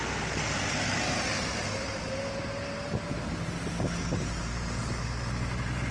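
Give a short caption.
Road traffic passing: heavy truck engines running with tyre and road noise.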